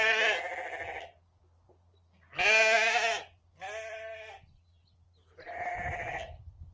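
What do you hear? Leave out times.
Rams bleating.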